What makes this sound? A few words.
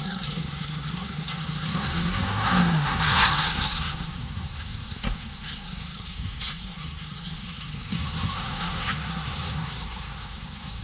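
diesel engine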